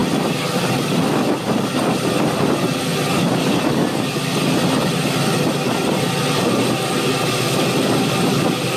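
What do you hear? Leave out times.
A tour boat's engine running steadily with a low hum, under a rush of wind and churning water.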